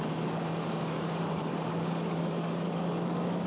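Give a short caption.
2011 Honda Fit Sport's 1.5-litre four-cylinder engine running hard at high revs on track, over a steady rush of noise.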